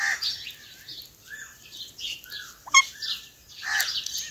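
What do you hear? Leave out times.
Parakeets squawking.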